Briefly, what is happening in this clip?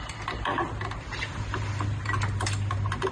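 Irregular metallic clicks and taps of a wrench on an 11 mm brake-line fitting as it is worked loose from an ABS module.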